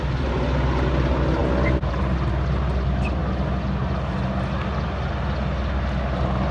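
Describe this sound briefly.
Large helicopter flying low as it comes in to land on a rooftop helipad, its rotors and engines making a loud, steady low drone.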